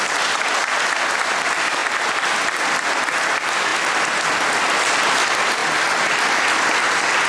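An audience applauding, many hands clapping. It breaks out suddenly and holds steady.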